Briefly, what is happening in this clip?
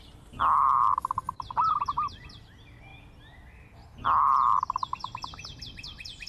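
Zebra dove cooing.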